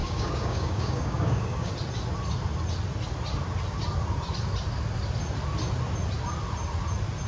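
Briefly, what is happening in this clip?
Outdoor ambience of birds calling.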